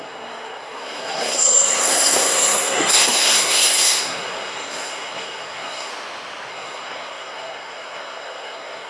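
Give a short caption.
Class 185 diesel multiple unit running in on a curved track.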